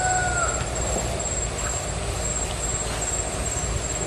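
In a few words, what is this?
rooster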